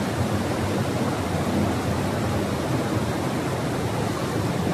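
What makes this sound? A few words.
rushing noise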